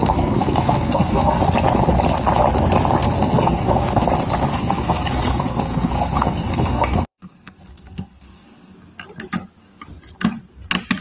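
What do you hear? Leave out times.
Water boiling hard in an electric kettle.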